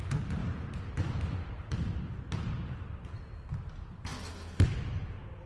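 Basketball bouncing on a hardwood gym floor: a string of irregular thuds that echo in the large hall, with a louder, sharper hit near the end as the shot reaches the hoop.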